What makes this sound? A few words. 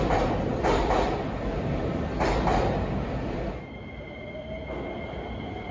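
train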